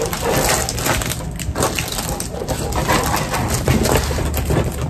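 Plastic packaging of a diamond painting kit crinkling and rustling as it is handled, with scattered small clicks and taps.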